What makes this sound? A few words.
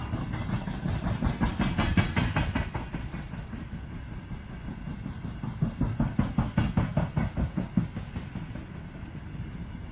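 freight train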